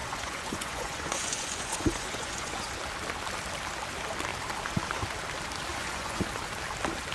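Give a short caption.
Steady patter of rain, with scattered light clicks and scrapes of a metal spoon and fork breaking up corned beef in a titanium cooking pan.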